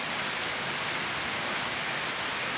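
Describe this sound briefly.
Heavy rain falling steadily, a dense even hiss.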